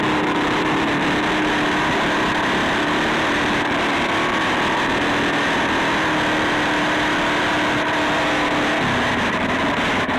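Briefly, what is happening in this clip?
Mini bike's small engine running steadily under way, with heavy wind noise over the microphone.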